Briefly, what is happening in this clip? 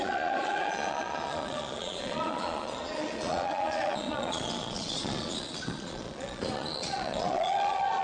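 Sounds of a basketball game in a large echoing gym: a basketball bouncing on the hardwood floor, short sharp squeaks of sneakers on the court, and players calling out.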